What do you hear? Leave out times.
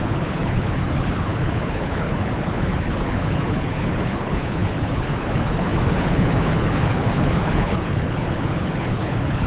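River rapids rushing steadily, a loud even roar of fast white water.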